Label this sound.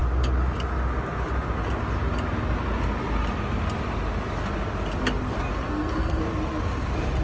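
road traffic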